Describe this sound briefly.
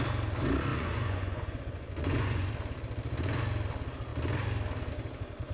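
Kawasaki KLR650's single-cylinder four-stroke engine labouring up a steep, rocky dirt trail, the note rising and falling with the throttle.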